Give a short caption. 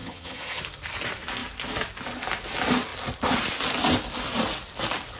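Clear plastic wrapping crinkling and rustling as a wrapped part is unwrapped by hand, with irregular sharp crackles and a few louder crinkles along the way.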